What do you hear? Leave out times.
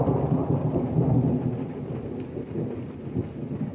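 Rain falling through conifer forest with scattered drop ticks.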